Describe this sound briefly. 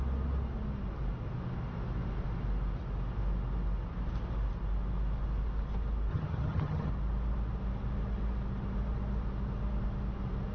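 Semi-truck diesel engine running, heard from inside the cab as the truck drives slowly.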